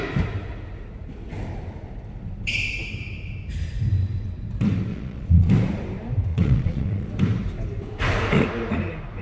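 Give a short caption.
A squash rally: the ball struck by rackets and smacking the front and side walls again and again, each hit ringing in the enclosed court. Short, high squeaks of court shoes on the wooden floor come now and then.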